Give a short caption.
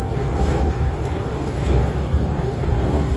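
Inside a JR Shikoku 8000 series electric express (renewed S4 set with Toyo Denki hybrid SiC VVVF drive) running at speed: a steady rumble of wheels on rail with a faint steady whine.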